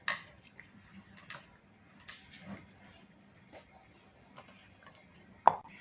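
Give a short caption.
Scattered light clicks and knocks of a plastic funnel and plastic cups being handled and set down on a glass tabletop.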